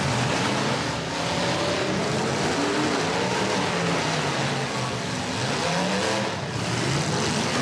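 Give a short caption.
Several demolition derby cars' engines revving up and down together, their pitches climbing and falling over one another, with a few sharp bangs of cars hitting.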